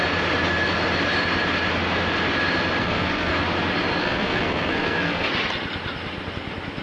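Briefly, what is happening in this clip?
A diesel-hauled freight train passing close by: the locomotive's engine runs with a steady low drone, and the cars roll by on steel wheels with a constant clatter and a thin squeal at times.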